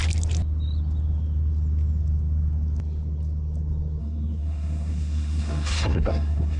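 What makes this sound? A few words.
water splash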